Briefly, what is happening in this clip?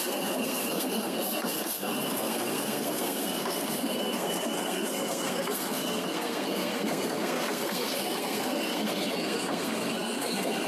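Bangladesh Railway passenger train passing at speed close by: a steady loud noise of coaches and wheels running over the rails, with a thin steady high whine over it.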